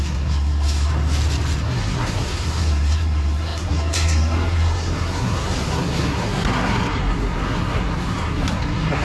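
Open-air street-market background: a steady low rumble with faint voices, and a single sharp knock about six and a half seconds in.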